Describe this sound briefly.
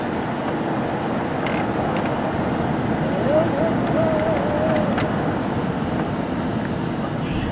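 Road and engine noise of a car being driven, heard from inside the cabin: a steady rumble and tyre hiss.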